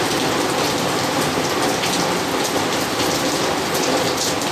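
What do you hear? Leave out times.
Steady rain falling.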